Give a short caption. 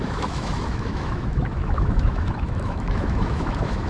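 Wind buffeting the microphone over the wash of shallow water, with gusts of hiss that come and go.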